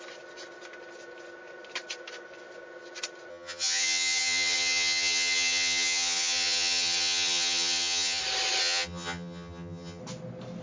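Festool TS55 FEQ track saw running along its guide rail, ripping a narrow strip off a plywood panel: it starts about three and a half seconds in with a quick rising whine, runs steadily for about five seconds and stops abruptly. Light knocks of wood being handled come before and after the cut.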